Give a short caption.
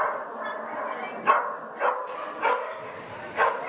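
A dog barking and yipping in a steady stream of short, high barks while it runs.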